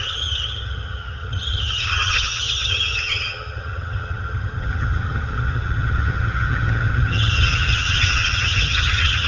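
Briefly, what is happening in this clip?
Go-kart running flat out, a steady whine over low rumble.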